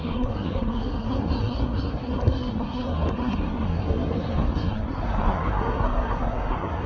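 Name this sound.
ambient noise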